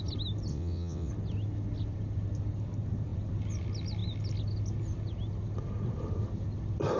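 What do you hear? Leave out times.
Small birds chirping in short clusters of quick falling notes, over a steady low hum.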